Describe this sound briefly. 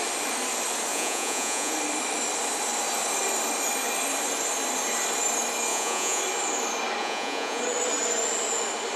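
16-car N700 series Shinkansen train pulling slowly into a station platform: a steady rush of running noise with thin, steady high tones, growing a little louder as the cars glide past.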